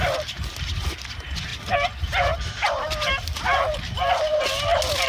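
A pack of beagles giving tongue on a rabbit's trail: several hound voices in quick, overlapping yelps and bays starting about one and a half seconds in, over a low rumble.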